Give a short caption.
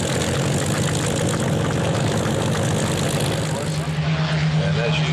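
Vintage fighter piston engines running on the ground.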